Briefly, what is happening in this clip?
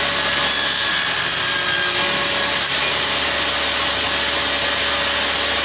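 Table saw running and cutting wood strips.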